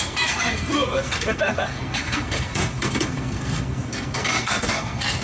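Busy restaurant kitchen: dishes and utensils clattering with scattered clicks and knocks, indistinct voices in the background, over a steady low hum.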